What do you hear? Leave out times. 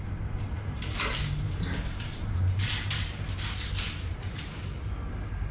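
Several slow-jig fishing rods handled and bundled together: irregular rustling and light clacks of the rod blanks and reel seats against each other.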